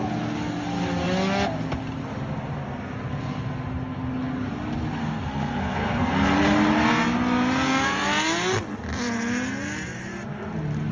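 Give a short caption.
Drift cars' engines revving hard, their pitch climbing and falling again and again as the cars slide through the corners in pairs, with tyre squeal.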